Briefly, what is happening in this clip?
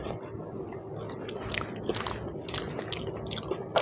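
Close-miked chewing of rice and mutton curry eaten by hand: wet mouth clicks and smacks coming irregularly and often, with moist squishing as fingers work the rice.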